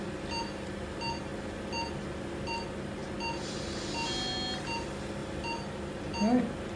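Anaesthetic patient monitor beeping steadily, about three short beeps every two seconds: the pulse oximeter's beep following the patient's heartbeat during induction of general anaesthesia. A brief hiss with a few higher tones comes about four seconds in.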